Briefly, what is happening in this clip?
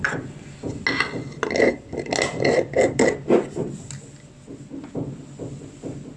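Shiny gold wrapping paper crinkling as it is pressed and folded around a small glass jar, with light clicks of the glass against a wooden tabletop.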